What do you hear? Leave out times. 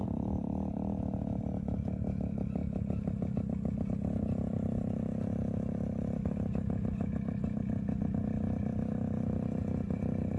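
Kawasaki GTO 110 two-stroke single-cylinder motorcycle engine running under way.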